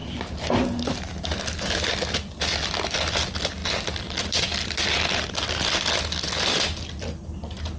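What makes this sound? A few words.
plastic bag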